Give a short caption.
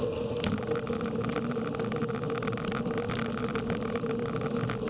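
Steady wind rush over the microphone and the steady hum of a road bicycle's tyres on tarmac at race speed.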